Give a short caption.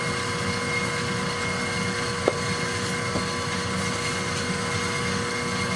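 Steady hum of kitchen machinery, a drone holding several fixed tones, with a few light knocks and clinks of utensils and containers on steel now and then.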